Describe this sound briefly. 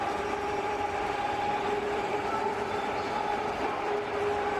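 Steady machine drone with a constant hum, like machinery running in a workshop.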